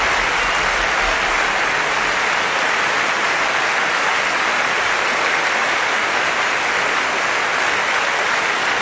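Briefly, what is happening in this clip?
Large audience applauding.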